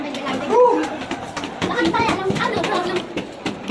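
Voices of other people in the background, children's voices among them, talking and calling out, with one high rising-and-falling call about a second in.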